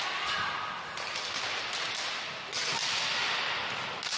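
Inline hockey play on a wooden gym floor: skate wheels rolling and sticks and puck clacking, echoing in the hall. Two sharp hits stand out, about two and a half seconds in and again near the end.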